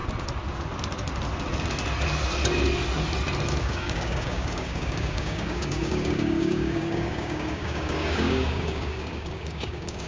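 Road traffic passing, with vehicle engines swelling louder a few times over a steady low rumble.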